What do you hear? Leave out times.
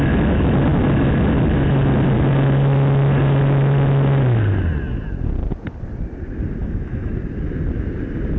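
Electric motor and propeller of an Easy Glider Pro model glider running at a steady pitch, heard from on board the plane.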